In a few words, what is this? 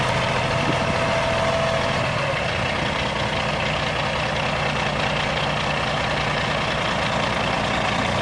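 truck engine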